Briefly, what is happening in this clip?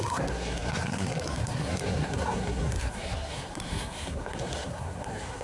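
Trek 920 gravel bike rolling over a rutted dirt trail, heard through a handlebar-mounted camera: a low rumble with frequent sharp rattles and clicks over the bumps.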